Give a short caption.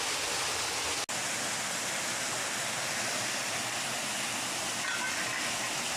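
Steady rushing of water falling into a water mill's wheel pit and running off down the channel.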